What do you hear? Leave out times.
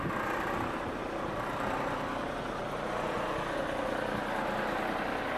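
MAN TGA 26.440 6x4 truck's straight-six diesel engine idling steadily, heard up close beside the chassis.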